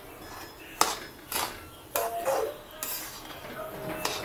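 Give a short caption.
Steel spoon stirring coarse semolina as it roasts in ghee in a steel kadhai, scraping the pan with irregular clinks against the metal.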